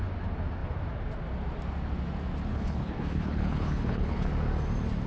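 Road traffic noise: a steady low vehicle engine drone with road rumble, swelling louder about three seconds in.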